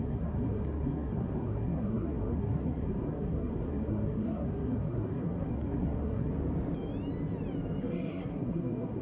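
Steady drone of cabin noise inside an Airbus A319 in flight, from its engines and the airflow past the fuselage. About six and a half seconds in, a high, wavering cry rises and falls for about two seconds over the drone.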